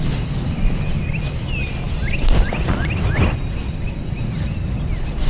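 Outdoor ambience of small birds chirping in short rising notes over a steady low rumble, with two sharp clicks near the middle.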